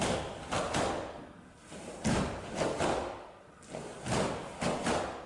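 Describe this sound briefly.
Karateka's stepping triple punches (jōdan-chūdan sanbon-tsuki).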